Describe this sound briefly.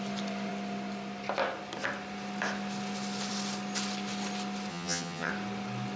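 Gloved hands crinkling a plastic bag and squeezing thawed shrimp in a bowl.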